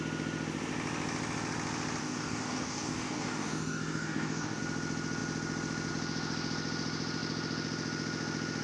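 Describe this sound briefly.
Diesel engine running steadily at constant speed.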